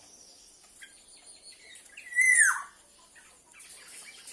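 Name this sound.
bird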